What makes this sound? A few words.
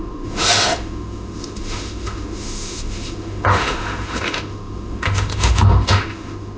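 knife chopping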